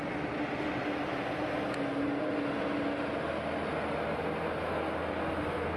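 Airbus A321 jet engines heard from afar as the airliner touches down and rolls out: a steady roar with a humming tone in it.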